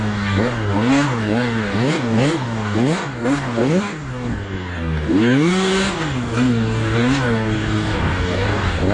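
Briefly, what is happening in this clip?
KTM 150 XC-W two-stroke single-cylinder dirt bike engine revving up and down constantly with the throttle.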